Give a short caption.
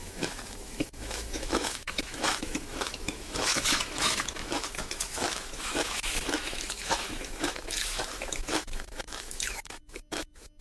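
Close-miked crunching and chewing of soft, powdery shaved ice, many sharp crackly bites in quick succession, with a spoon scraping the ice from the bowl.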